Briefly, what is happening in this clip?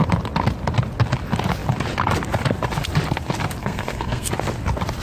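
Hoofbeats of a Spotted Saddle Horse, a gaited horse, moving along a gravel lane under a rider: a steady, quick run of clip-clopping strikes.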